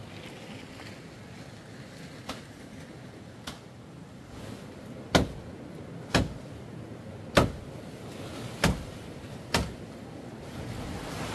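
Hand chopping of fallen branches: seven sharp strikes of a blade into wood, roughly one a second, the first two lighter and the last five harder. Leaves rustle near the end.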